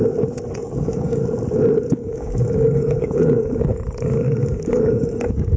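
Underwater water noise: a steady low rush of moving water on the camera's microphone, with a few faint sharp clicks scattered through it.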